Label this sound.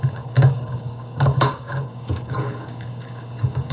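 Rubik's cube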